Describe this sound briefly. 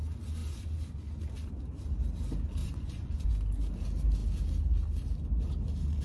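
Steady low rumble of a parked car's idling engine, heard from inside the cabin.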